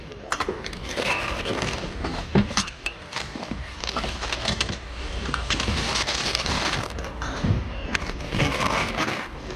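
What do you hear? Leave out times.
Continuous clatter and clinking of hard goods, glass among them, being shuffled and rummaged through in a thrift-store bin.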